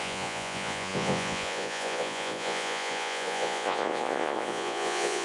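Train running along the platform road, its wheels rumbling and clattering on the rails with thin steady squealing tones; the squeal grows stronger near the end.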